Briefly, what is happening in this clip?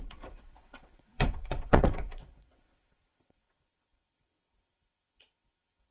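People getting up from a table and leaving: shuffling and scraping.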